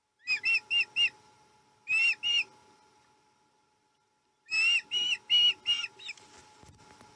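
Osprey calling a series of short, high, whistled chirps in three bouts: four quick notes, then two, then about six that trail off near the end.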